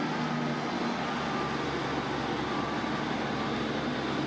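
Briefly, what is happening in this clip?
Northern Class 150 Sprinter diesel multiple unit accelerating away from the platform and passing close by, its diesel engines running steadily under power.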